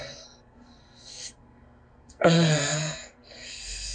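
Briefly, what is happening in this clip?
A woman breathing hard through her open mouth against the burn of Carolina Reaper chillies.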